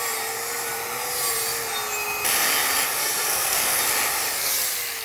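DeWalt angle grinder grinding down a root-pass weld on a steel plate, its motor whining under load; the grinding gets louder about two seconds in. Near the end the grinder is switched off and its whine falls in pitch as the wheel spins down.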